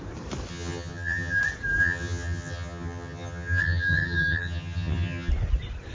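A faint bird call: a phrase of three short, rising whistled notes, repeated three times about every two and a half seconds. A few low thumps come about five seconds in.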